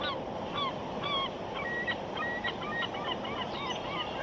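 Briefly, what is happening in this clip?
Outdoor ambience: a steady rushing noise.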